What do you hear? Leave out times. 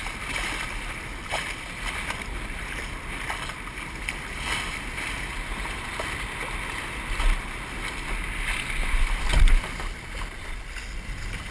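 Steady rush of wind and water on a Musto Skiff racing dinghy under sail.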